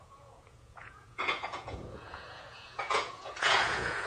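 A woman exhales in a breathy, rasping "kheu" gasp near the end, the throat-burn reaction after downing a shot of soju. Before it comes a light tap as the small shot glass is set back on the table.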